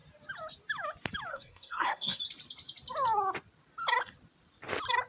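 A dakhni teetar (francolin) calling: about half a second in, a fast chatter of high, sharp notes over squeaky, falling notes lasting about three seconds, followed by three separate harsher calls.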